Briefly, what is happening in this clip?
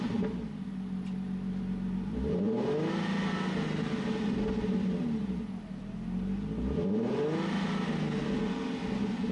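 HV37 Nissan Skyline Hybrid's 3.5-litre V6 revved again and again while stationary, heard through a BLITZ NUR-SPEC C-Ti aftermarket exhaust with a stainless body and titanium tail silencer.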